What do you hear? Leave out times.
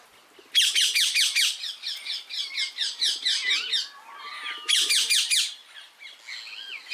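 Rose-ringed parakeet calling.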